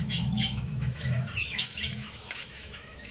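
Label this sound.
bird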